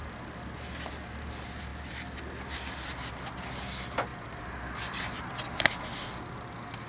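Hands handling a flashlight with a built-in radio and siren: faint rubbing and scraping against its body, a few short clicks, and a sharp double click about five and a half seconds in.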